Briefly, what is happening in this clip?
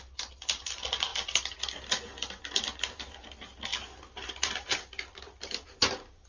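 A sharp double click.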